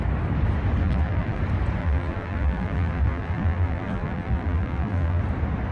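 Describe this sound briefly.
Steady rush of fast-flowing river current close by, over a constant low rumble.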